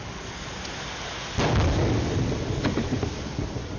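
Aerial fireworks shells bursting: a loud boom about one and a half seconds in, trailing off into a long low rumble, with single sharp cracks shortly before and after it.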